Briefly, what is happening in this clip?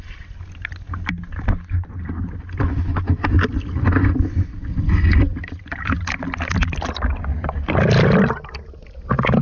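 Shallow seawater sloshing and splashing around someone wading, with a heavy low rumble of water and handling on the microphone.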